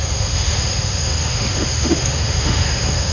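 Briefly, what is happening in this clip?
Steady high-pitched drone of insects over a low rumble of wind on the microphone.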